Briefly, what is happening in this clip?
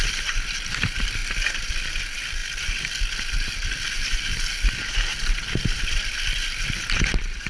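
Downhill mountain bike running fast over a rough, muddy trail, heard from a handlebar-mounted camera: a steady rush of noise with frequent irregular knocks and rattles as the bike hits bumps.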